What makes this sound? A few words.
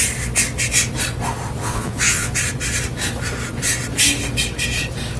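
clicks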